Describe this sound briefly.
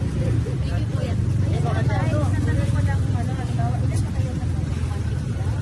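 Several people talking and chatting over a steady low rumble.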